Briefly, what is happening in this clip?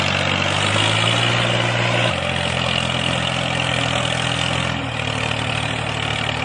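Tractor engine running at a steady idle, a low engine note that changes pitch in sudden steps several times.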